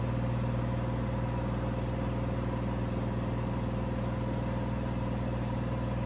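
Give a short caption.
Cessna 182's piston engine and propeller droning steadily in cruise flight, heard from inside the cabin.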